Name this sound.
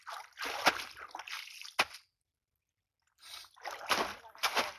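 water splashing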